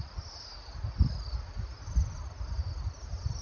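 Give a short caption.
A flock of small birds chirping, many short, high, falling calls in quick succession.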